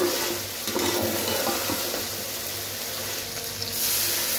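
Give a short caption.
Chicken and diced vegetables sizzling in ghee in a pan over high heat, with a spoon scraping and stirring them in irregular strokes.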